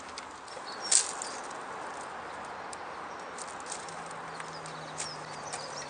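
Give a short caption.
Scattered metal clicks and knocks from the impact wrench rail carrier being handled and set on the track.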